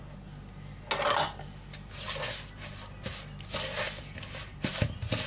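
A metal spoon stirring and scraping a stiff flour, water and oil mixture in a plastic bowl, in a series of soft rasping strokes, with a sharp ringing clink about a second in.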